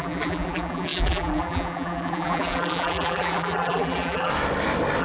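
Small Standard-brand ground spinner firework (chakri) lit: a few sharp clicks, then a little under halfway in a steady rushing hiss as it spins and sprays sparks.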